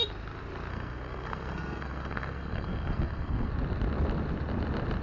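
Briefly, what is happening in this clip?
Car running on the road, heard from inside through a windscreen-mounted dashcam.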